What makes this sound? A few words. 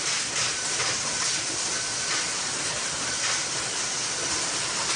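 tagging machine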